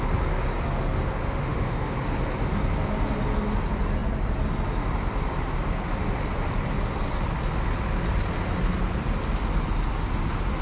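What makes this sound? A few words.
bus engine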